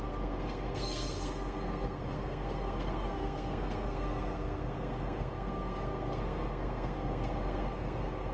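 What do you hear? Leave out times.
Queensland Rail 2400-class diesel-electric locomotive standing at idle, its engine giving a steady hum with a constant whine.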